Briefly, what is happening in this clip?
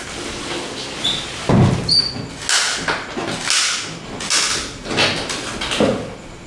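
A cardboard shipping box being cut open.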